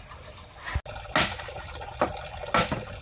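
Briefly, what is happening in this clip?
Machete blade chopping into green bamboo poles: a series of sharp, irregular knocks.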